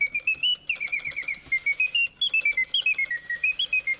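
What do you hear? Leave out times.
Vintage clockwork singing bird cage automaton whistling its mechanical birdsong from a bellows-driven whistle. It sings in phrases of rapid chirping notes, some held near one pitch and others sweeping up and down, broken by short pauses.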